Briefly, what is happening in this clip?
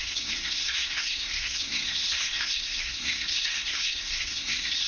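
Hot oil sizzling steadily with fine crackling as minced-meat kebab patties deep-fry in a large wok.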